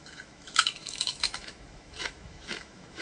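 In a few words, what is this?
chip chewing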